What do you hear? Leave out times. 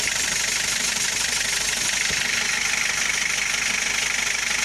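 Mitsubishi H100's diesel engine idling steadily. The owner says its running sound became loud after the timing chain was changed.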